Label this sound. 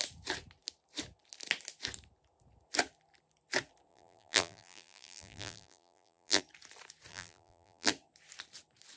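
slime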